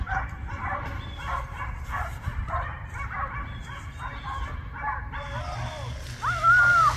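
A dog yipping and whining in short, high cries about twice a second, the excited sound of a dog waiting to be released for a sprint. Near the end comes one longer, louder whine that rises, holds and falls.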